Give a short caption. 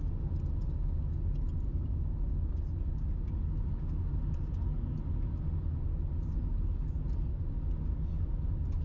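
Inside a car's cabin while driving at about 40 km/h on a wet road: a steady low rumble of engine and tyres, with scattered light ticks of raindrops striking the windshield.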